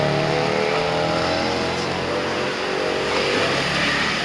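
Tuk-tuk's small engine running close by as it drives off, its pitch rising a little, then fading away about three seconds in.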